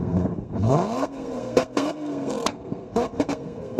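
Volkswagen Golf R32's 3.2-litre VR6 engine blipped once: the revs climb quickly about a second in, then fall away slowly, with a string of sharp pops and cracks from the exhaust as they drop.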